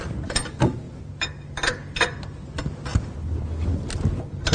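Wrench turning the nut of an injector cup sleeve puller, clockwise, drawing a cracked brass injector cup sleeve out of the diesel cylinder head. It makes a series of irregular metallic clicks and creaks, about one or two a second.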